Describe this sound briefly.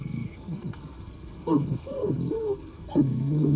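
Red fox eating from a plate right by the microphone: irregular, uneven chewing with sharp clicks and crunches, in repeated bouts.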